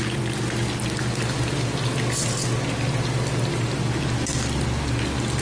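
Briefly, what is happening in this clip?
Fish sizzling in hot frying oil, with a few sharp clicks of metal tongs as the fried pieces are lifted out into a wire strainer. A steady low hum runs underneath.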